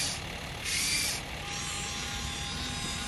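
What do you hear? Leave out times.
A steady background hiss.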